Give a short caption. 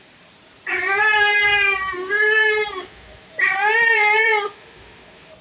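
A young tabby cat meowing over and over.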